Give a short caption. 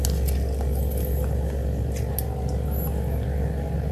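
A steady low mechanical hum with several constant tones layered in it, and a few faint, sharp ticks scattered through.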